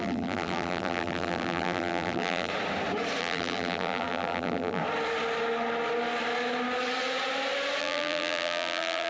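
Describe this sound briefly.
Ferrari 812 Superfast's 6.5-litre V12 with a Novitec exhaust, heard from inside the cabin in a tunnel, running hard under acceleration.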